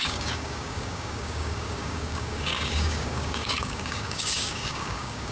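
Paper pages of an album photobook being turned by hand: a few short, crisp rustles and flaps, one right at the start and a cluster about two and a half to four and a half seconds in.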